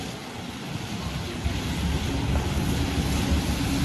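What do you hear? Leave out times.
Diesel bus engines running at the kerbside.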